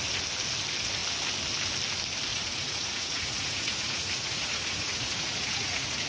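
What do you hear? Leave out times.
Heavy downpour: a steady hiss of torrential rain, with water pouring off the roof edge close by.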